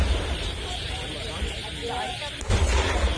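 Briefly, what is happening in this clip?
Two booms from traditional Malay festival cannons (meriam).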